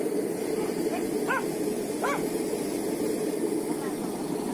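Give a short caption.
Electric grape crusher-destemmer running steadily as grapes are fed into it, its motor and drum making a constant loud noise.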